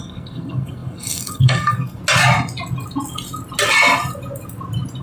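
A glass serving plate being handled, with fried bitter gourd slices shifted on it by hand: about four short clinks and scrapes, the loudest about four seconds in.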